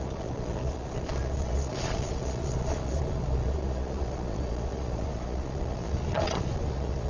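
Outdoor ambience of open dry grassland: a steady low wind rumble with faint scattered rustles and ticks, and one brief louder rustle a little past six seconds in.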